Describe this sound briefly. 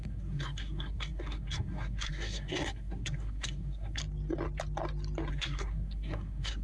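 Close-up mouth sounds of eating fried fish and rice by hand: chewing, with many short wet clicks and small crunches scattered irregularly, over a steady low hum.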